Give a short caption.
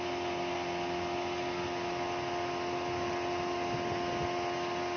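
Small boat's outboard motor running steadily under way.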